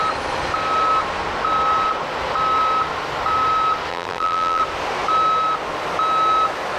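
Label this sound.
reverse alarm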